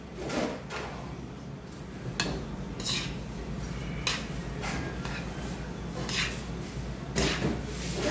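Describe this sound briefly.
Stainless steel chopsticks and spoon clinking and scraping against a ceramic bowl as jjajangmyeon noodles are stirred into their black bean sauce: irregular clinks.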